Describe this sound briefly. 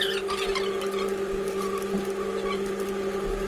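Computer keyboard being typed on: irregular quick key clicks over a steady low electrical hum.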